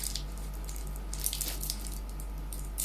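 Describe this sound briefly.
Scattered small clicks, crackles and rustles of hands handling a wood-and-stainless-steel wristwatch: slipping it off its fabric cushion and fiddling with the metal link bracelet and clasp. A faint steady low hum runs underneath.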